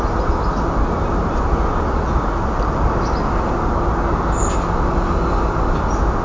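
Steady background noise, a low rumbling hiss, with one faint short high chirp a little past halfway.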